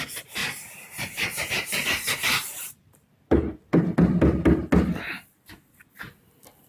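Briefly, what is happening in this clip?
Hand sanding of body filler on a car's rear quarter panel.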